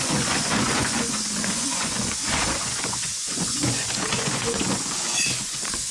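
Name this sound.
pots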